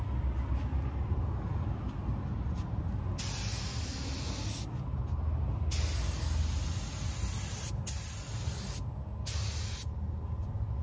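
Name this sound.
air gun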